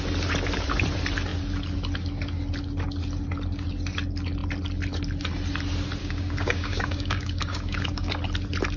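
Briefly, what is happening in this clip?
Two puppies eating from steel bowls: a steady run of small chewing and biting clicks, over a faint steady low hum.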